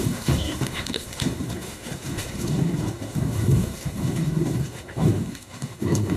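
Puppies and dogs at play, making low growling and panting sounds, with two sharp clicks a little over half a second in.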